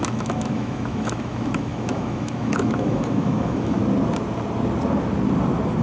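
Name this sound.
wind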